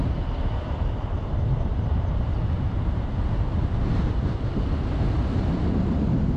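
Outdoor ambience: steady wind rumble on the microphone, with a faint hiss of distant road traffic.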